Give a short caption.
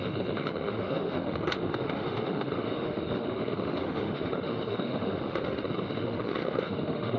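Mountain bike riding down a rough trail: a steady rush of tyre and wind noise, broken by frequent sharp clicks and rattles from bumps.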